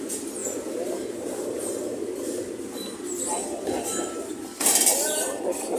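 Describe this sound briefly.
Supermarket background: a steady murmur of store noise and faint voices.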